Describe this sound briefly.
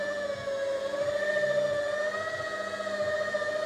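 Rotary car polisher with a foam pad running on a painted car bonnet: a steady motor whine that wavers slightly in pitch as the pad is pressed and moved over the paint.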